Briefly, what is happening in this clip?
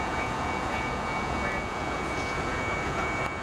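Steady cabin noise of an Airbus A319 in flight, heard at a window seat beside the wing: jet engines and airflow rushing, with a thin steady high whine over it.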